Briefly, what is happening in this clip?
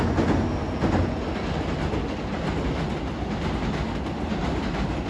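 Hankyu electric commuter trains crossing a railway bridge: a steady rumble of steel wheels on the rails.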